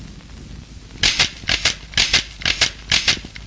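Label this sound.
clicks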